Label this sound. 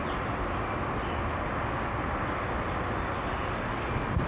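ambient noise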